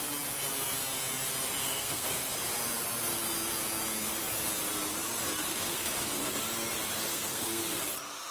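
Angle grinder fitted with a cut-off disc slicing through thin stainless steel sheet, the motor running at speed and the disc grinding harshly through the metal. The cutting noise drops for a moment about eight seconds in, then picks up again.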